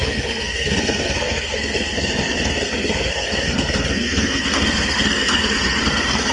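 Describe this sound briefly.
Toyota 4K four-cylinder engine idling steadily with the air cleaner off its carburetor. The carburetor has a freshly replaced fuel jet, which cured the engine's low power and misfiring.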